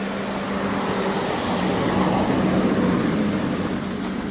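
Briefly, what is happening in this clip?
A minivan driving slowly past close by.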